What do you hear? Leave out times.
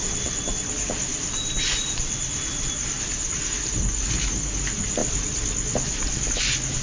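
A cloth duster wiping marker off a whiteboard: a rubbing swish that rises and falls with the strokes, with a few small knocks. A steady, high cricket trill runs underneath.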